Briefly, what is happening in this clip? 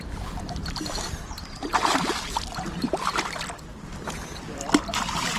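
Water splashing in three irregular bursts over a steady outdoor background.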